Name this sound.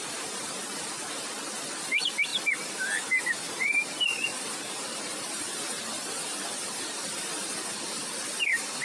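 thrush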